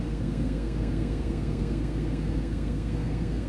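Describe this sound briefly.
Car driving on a slush-covered road, heard from inside the cabin: a steady hiss of the tyres through slush under the engine.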